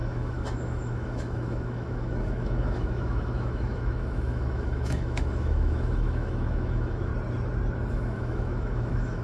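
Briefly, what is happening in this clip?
Steady low background rumble.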